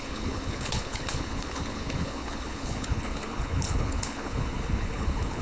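A steady mechanical whirring hum with a few light clicks and taps.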